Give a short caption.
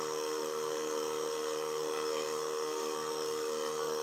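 Air compressor running steadily, a constant hum made of several even tones, feeding air to a wheel-rim forge that is heating a knife blank.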